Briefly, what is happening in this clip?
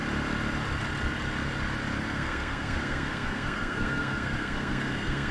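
ATV engine running under way on a dirt trail.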